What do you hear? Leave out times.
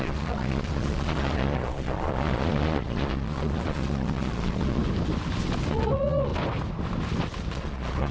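Wind buffeting the microphone of a camera worn by a skier in motion, mixed with the skis scraping and chattering over chopped-up spring snow.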